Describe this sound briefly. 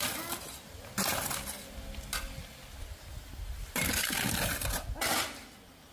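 A series of irregular sharp clinks and knocks, about six of them, hard objects striking with short ringing tails.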